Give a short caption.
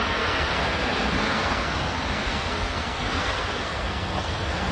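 Jet engines of an easyJet Airbus A320-200 on landing and rollout.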